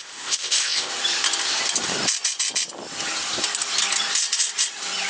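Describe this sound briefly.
Corded electric wrench running in short bursts with clattering knocks, loosening the nuts that hold the mould of a concrete block machine.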